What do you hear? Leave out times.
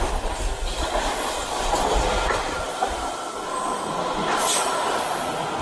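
A WMATA 7000-series Metro train pulling into a station platform: a growing rumble with sharp clicks of the wheels over the rails.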